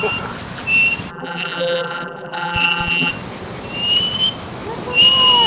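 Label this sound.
animal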